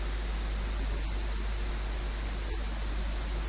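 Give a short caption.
Steady electrical hum and hiss: an even, unchanging noise with a constant low mains hum beneath it and no clear speech.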